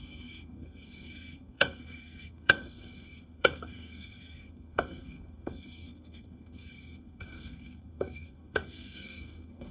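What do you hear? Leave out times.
Thick hazelnut butter being poured and worked out of a metal pot into a glass jar.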